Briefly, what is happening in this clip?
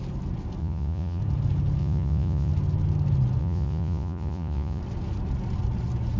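A 2017 Audi S8's twin-turbo V8 under way, heard from inside the cabin along with tyre noise on a wet road.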